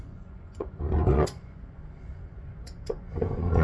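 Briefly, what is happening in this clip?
A sheet of chebakia dough being cut into strips on a board.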